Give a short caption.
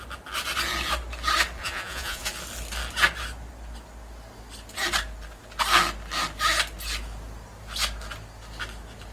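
BMX bike hopped and balanced in place on a wooden beam: irregular sharp knocks and clatters as the tyres and frame land on the wood and the chain and parts rattle, coming in spells with short scuffing stretches between.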